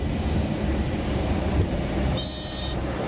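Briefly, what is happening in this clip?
Seaplane's propeller engines droning steadily, heard from inside the cabin.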